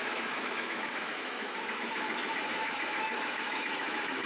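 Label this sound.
excavator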